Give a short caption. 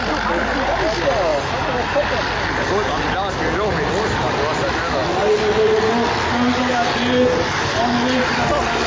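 Diesel engines of several combine harvesters racing over a dirt track: a loud, continuous mix of engine noise.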